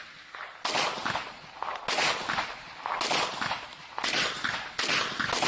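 Single shots from a locally made 30 bore (7.62×25mm Tokarev) pistol built in an M4 rifle shape. Six shots come about a second apart, the last two closer together, and each trails off in an echo.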